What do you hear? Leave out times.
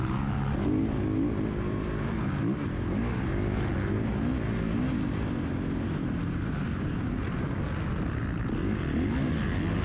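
Motocross dirt bike engine racing under hard throttle, its pitch rising and falling over and over as the rider gets on and off the gas through the track's corners and jumps.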